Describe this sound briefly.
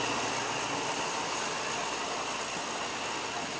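Passenger train coaches rolling slowly past close by on the adjacent track. The steel wheels give a steady high squeal on the rails, with clicks over the rail joints.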